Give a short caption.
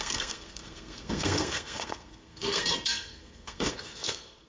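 Cardboard packaging and gear being handled close to the microphone.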